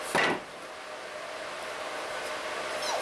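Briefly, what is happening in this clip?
Wooden boards set down and slid on a wooden workbench: three short knocks with scrapes.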